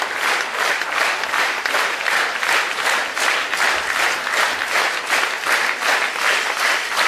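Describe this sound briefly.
Concert audience applauding at length, the clapping settling into a steady rhythmic beat.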